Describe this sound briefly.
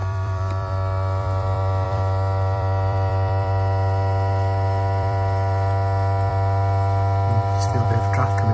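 Electric pop-top roof drive of a VW California Ocean campervan running as the roof rises: a steady hum with a whine of several tones.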